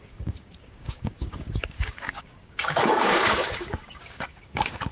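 A big hooked fish thrashing at the water's surface, one loud splash lasting about a second around the middle. A few sharp clicks come before and after the splash.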